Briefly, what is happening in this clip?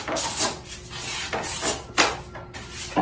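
Steel hand plane taking shavings off pine boards in a series of short, uneven push strokes with pauses between.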